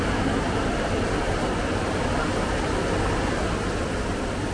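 Heavy rain falling, a steady even hiss with a low rumble underneath.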